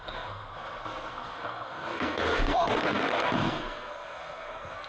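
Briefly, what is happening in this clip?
Skateboard wheels rolling across a hardwood floor.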